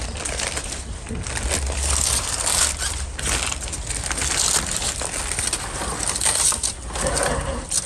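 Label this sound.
aluminium foil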